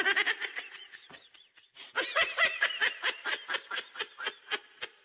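High-pitched human laughter in two long bouts of rapid 'ha-ha' bursts, the second and louder one starting about one and a half seconds in.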